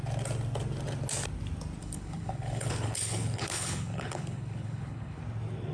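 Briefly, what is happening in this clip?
Sharp clicks and taps of thin plastic as a disposable cup is handled and its lid pressed on.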